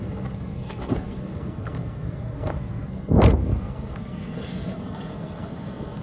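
Steady low rumble of a moving vehicle, with one loud thump about three seconds in.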